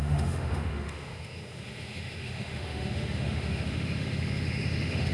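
Car driving, heard from inside the cabin: a steady low rumble of engine and road noise that grows louder over the last few seconds.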